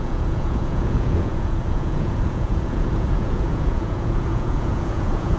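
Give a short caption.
Motorcycle riding at speed, around 60 km/h: steady wind rush over the front-mounted GoPro's microphone, with the bike's engine and road noise underneath.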